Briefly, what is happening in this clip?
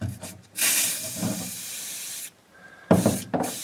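Aerosol can of WD-40 spraying onto a rubber grommet in three bursts of hiss.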